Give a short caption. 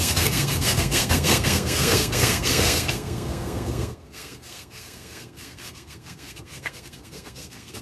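A rag rubbing hard over a chalk-painted wooden dresser drawer, wiping the top coat off where Vaseline underneath keeps it from sticking, so the paint chips away.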